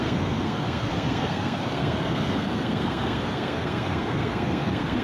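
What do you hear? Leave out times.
Water pouring out of a dam outlet and churning into white foam below, a steady loud rush.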